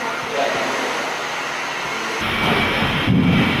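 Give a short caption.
Steady background hiss and hum of room ambience.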